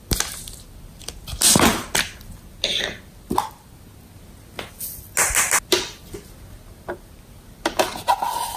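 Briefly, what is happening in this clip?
Hands handling small plastic toys, cases and packaging of slime add-ins: a string of separate crinkling, rustling and clicking noises, each brief, with quiet gaps between.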